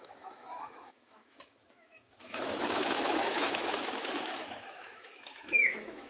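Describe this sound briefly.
Domestic pigeons.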